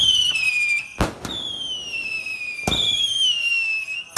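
Multi-shot whistling firework cake firing: shrill whistles that fall slightly in pitch, each lasting about a second and a half, broken by sharp bangs about every one and a half seconds, three bangs in all.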